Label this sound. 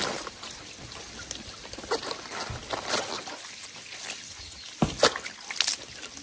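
rooster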